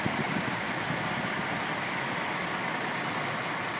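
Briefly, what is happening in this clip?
Heavy diesel prime movers driving slowly past one after another, their engines running.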